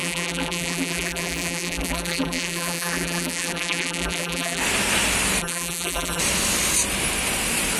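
Diesel container semi-trucks passing close by: engines running and the trailers rattling and clanking as they roll, with a steady low rumble.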